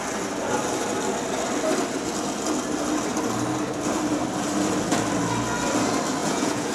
street sounds in the afternoon, street vendors with handcarts, wheels made of ball bearings